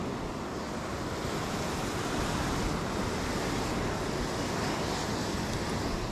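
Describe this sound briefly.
Sea surf breaking and washing on a sandy beach, mixed with wind on the microphone.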